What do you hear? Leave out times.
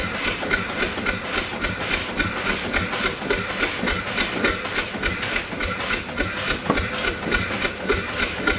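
A 10-horsepower steam engine running under steam, its exhaust beating in a fast, even rhythm over a steady hiss of escaping steam, some of it from a leak.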